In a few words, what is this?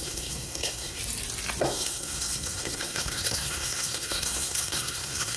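frying pan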